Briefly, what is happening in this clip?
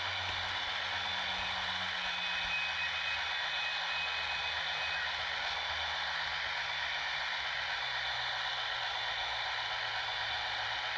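Model train running on its track, heard up close from a camera riding on it: a steady whirring rumble from the electric motor, gearing and wheels on the rails.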